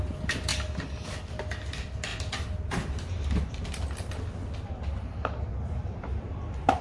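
Light plastic clicks and knocks from a Fisher-Price Little People school bus toy being handled, with a louder clatter about six and a half seconds in.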